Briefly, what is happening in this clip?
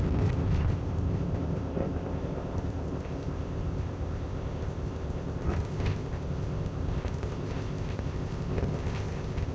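Car driving along a gravel road, heard from inside the cabin: a steady low engine and tyre rumble, with a few short knocks and rattles from bumps and stones.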